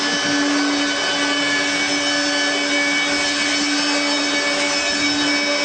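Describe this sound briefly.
Electrolux Twin Turbo Z522 upright vacuum cleaner running steadily while pushed over carpet, a constant pitched motor hum. The motor sounds metallic and not quite right, which the owner puts down to a dodgy motor bearing.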